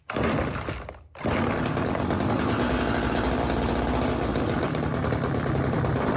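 McCulloch Mac Cat 839 two-stroke chainsaw being pull-started on choke with fuel poured straight down the carburettor. After a pull of the starter cord, the engine catches about one and a half seconds in and keeps running steadily, a sign that the saw will go.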